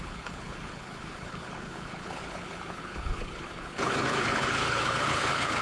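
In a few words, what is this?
car engine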